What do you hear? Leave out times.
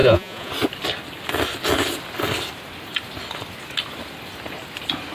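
People eating with chopsticks: short noisy slurps and chewing.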